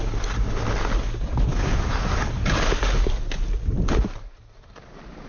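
Skis scraping and chattering over snow, with wind buffeting the microphone. Just past three and a half seconds in there is a sharp knock, then it drops much quieter for about a second and a half before the scraping picks up again.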